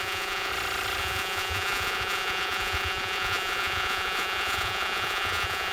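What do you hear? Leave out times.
Mamod SE2a toy steam engine with its oscillating cylinder running, freshly oiled.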